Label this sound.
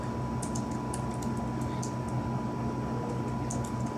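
mechanical hum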